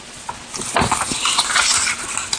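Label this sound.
paper pages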